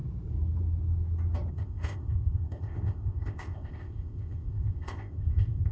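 Irregular light clicks and taps of metal mounting hardware being handled and fitted on an under-step storage box, over a steady low hum.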